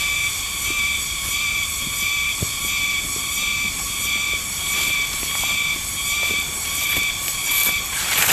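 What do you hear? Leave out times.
Steady, evenly pulsing chirring of insects in a garden.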